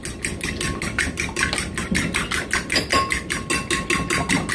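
A fork beating egg yolks and evaporated milk in a bowl, the tines clicking quickly and evenly against the bowl, about seven strokes a second.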